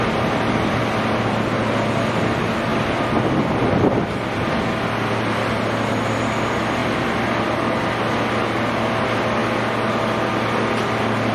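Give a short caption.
Steady drone of a large engine or heavy machine running, with a constant low hum.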